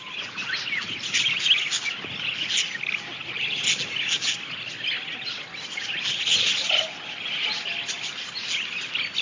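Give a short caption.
A flock of monk parakeets calling: a dense, unbroken chatter of many overlapping high-pitched chirps.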